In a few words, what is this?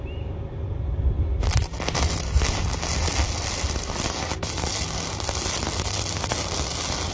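welder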